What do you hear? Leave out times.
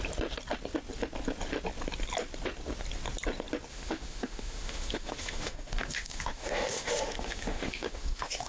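Close-miked eating: biting into and chewing a chocolate-coated snack, with a dense stream of small crackles, clicks and wet mouth sounds.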